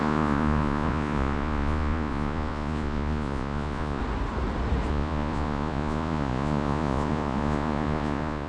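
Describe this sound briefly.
Street traffic noise: road vehicles running along a city street, a steady rumble without a break.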